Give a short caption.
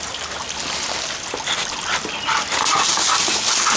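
A Samoyed at play, scuffling and rustling in wood-chip mulch.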